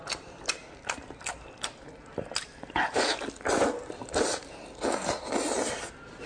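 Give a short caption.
Close-up wet eating sounds: a quick run of sharp lip smacks and chewing clicks.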